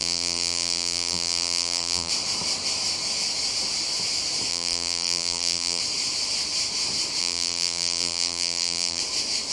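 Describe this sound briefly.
A steady, high-pitched chorus of insects chirping, unchanging throughout.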